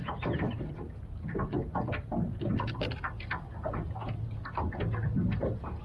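Close handling noise: a quick, irregular run of small clicks, crinkles and knocks as hands work on gear, over a steady low hum.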